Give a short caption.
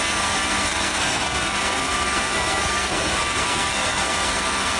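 Roomba robot vacuum running, heard up close from on top of the robot.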